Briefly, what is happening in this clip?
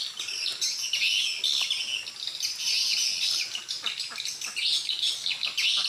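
Swiftlets twittering.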